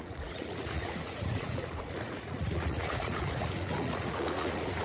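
Wind rumbling on the microphone over sea water washing against shore rocks, a little louder from about halfway through.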